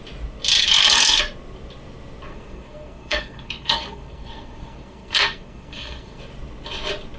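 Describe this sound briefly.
Light clicks and taps of small metal parts and tools being handled while a laser engraver's frame is assembled.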